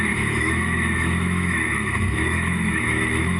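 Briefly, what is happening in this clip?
Kawasaki Brute Force ATV engine running steadily under load while the machine ploughs through water, with splashing.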